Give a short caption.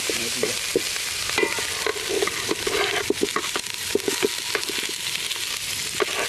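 Red chili paste sizzling in a large aluminium pot as a metal ladle stirs and scrapes it, the ladle clinking against the pot many times over a steady frying hiss.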